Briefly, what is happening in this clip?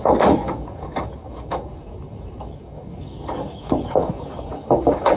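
A round metal hay ring feeder being hauled and shifted over grass, its sections knocking and clanking several times.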